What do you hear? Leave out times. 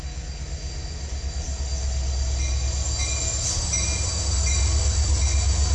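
Diesel freight locomotives passing close at the head of a double-stack intermodal train.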